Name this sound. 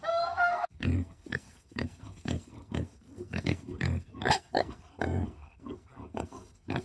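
warthog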